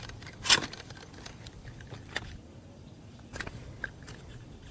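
Scattered light knocks and scrapes of a hooked crappie being swung aboard a small fishing boat and grabbed, with the sharpest knock about a second in and a few smaller clicks after it.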